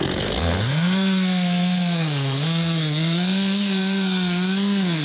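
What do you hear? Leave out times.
Stihl chainsaw bucking a dead maple log into rounds. The engine runs at high revs, its pitch rising, wavering and dipping as the chain works through the wood, with a few abrupt jumps in the sound.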